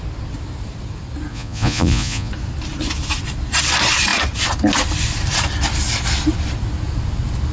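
Paper magazine handled and its pages turned: a single knock about one and a half seconds in, then brief rustles of paper in the middle.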